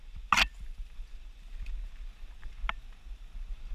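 Mountain bike rolling along a dirt singletrack, heard from a helmet-mounted camera as a steady low rumble of tyres and wind buffeting the microphone. A short sharp noise about half a second in and a fainter one near three seconds.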